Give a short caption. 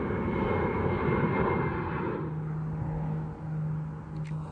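Boeing 737's twin jet engines at climb power: a broad rush of noise with a steady high fan whine.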